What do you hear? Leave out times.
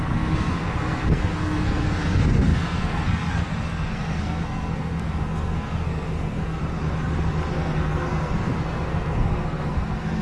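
A four-wheel-drive vehicle's engine runs steadily as it drives off-road along a rough creek-side track.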